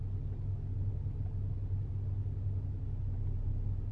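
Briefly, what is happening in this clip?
A Nissan Pro-4X truck's engine running steadily, a low even rumble heard from inside the cab.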